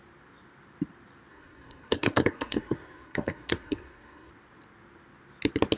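Computer keyboard being typed on in two quick runs of keystrokes, one about one and a half seconds in and one starting near the end, after a single lone click about half a second in.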